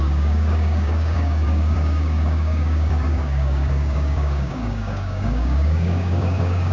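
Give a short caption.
Wheel loader's diesel engine running hard under load as the bucket digs and lifts soil.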